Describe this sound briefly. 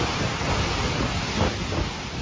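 Storm wind and heavy surf: a steady rush of gale-force wind buffeting the microphone over waves breaking against a seawall.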